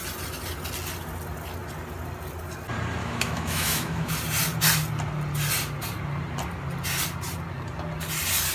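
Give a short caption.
A steady low hum and hiss under a stainless steel pot of water heating on the stove.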